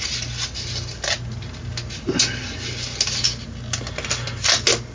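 Gaffer's tape being wrapped and pressed onto a plastic pumpkin carver by hand: scattered short rustles and clicks of handling, a few louder ones about two and a half seconds in and near the end.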